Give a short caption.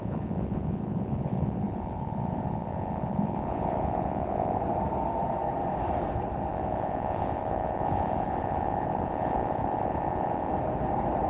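Running noise inside a Kawasaki-built SMRT C151 metro train.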